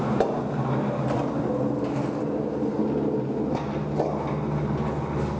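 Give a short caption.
Tin Knocker 24-gauge Pittsburgh lock former running, its motor and forming rollers giving a steady hum while a sheet-metal duct blank feeds through them to roll the Pittsburgh seam, with scattered rattles and knocks from the sheet.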